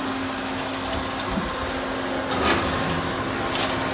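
A foil-covered metal roasting pan being slid onto a wire oven rack: short metal scrapes and clanks, the first about two and a half seconds in and more near the end, over a steady low hum.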